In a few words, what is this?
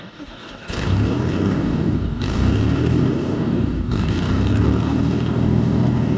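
car engine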